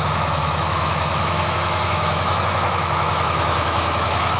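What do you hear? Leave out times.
Ural 4320 6x6 truck's diesel engine running steadily as the truck crawls through deep mud ruts.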